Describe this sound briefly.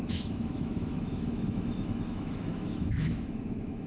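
Cabin sound of a 2019 MAN 18.310 compressed-natural-gas city bus with Voith automatic gearbox under way: a low engine and road drone with rattles and clicks from the body.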